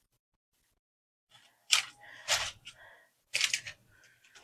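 A few short scrapes of a metal fork on an aluminium foil baking pan, loosening baked salmon from the foil, beginning about halfway in and coming closer together near the end.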